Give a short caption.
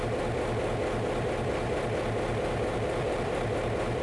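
Steady, loud drone of a train locomotive running.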